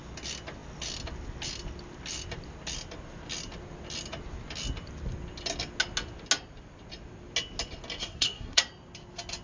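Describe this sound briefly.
Hand ratchet wrench clicking in quick, evenly spaced strokes, in runs with short pauses, as bolts on a steel antenna mount are tightened.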